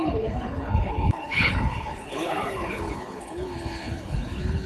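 Background voices of people talking, with a brief high rising call about a second in and a held voiced tone near the end.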